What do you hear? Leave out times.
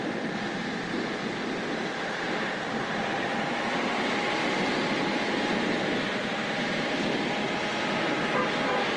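Clicks and rattles inside the Mercedes van's cab.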